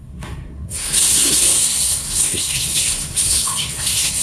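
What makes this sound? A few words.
water tap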